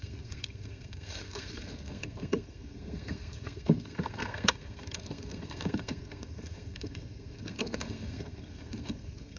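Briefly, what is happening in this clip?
Handling noise.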